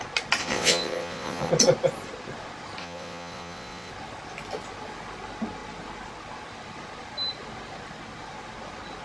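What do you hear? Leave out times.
Scattered light clicks and taps of badminton racket stringing on an Adidas stringing machine, as string is handled and the clamps are set, with a few duller knocks over steady background room noise.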